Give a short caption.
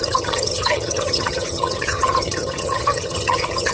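Water trickling and bubbling at the pond's filter, a steady splashing with many small drips.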